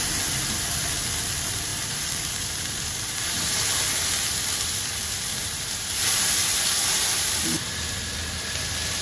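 Masala-coated kingfish (seer fish) steaks sizzling as they shallow-fry in hot coconut oil in a flat pan. The sizzle grows louder for a second or two about six seconds in, then settles back.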